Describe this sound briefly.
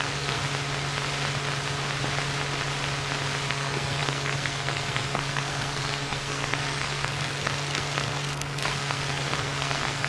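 Steady hiss with a low hum from an old film soundtrack.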